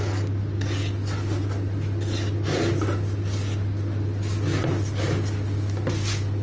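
A blade scoring risen bread dough: a run of short, soft scraping strokes as each loaf is slashed, with two louder knocks about three and five seconds in. A steady low hum runs underneath.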